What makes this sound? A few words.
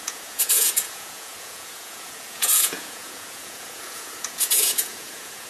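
camera motor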